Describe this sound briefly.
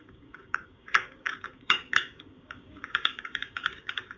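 Metal spoon stirring gram flour and water into a paste in a small glass bowl: rapid clinking and scraping of the spoon against the glass, in runs with short pauses.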